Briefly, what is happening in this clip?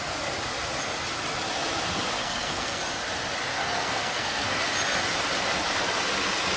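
Lionel O-gauge model trains running on three-rail tubular track: a steady metallic rumble of wheels and motors that swells and fades several times as trains pass close by.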